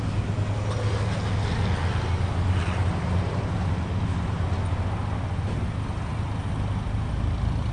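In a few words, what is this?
truck engine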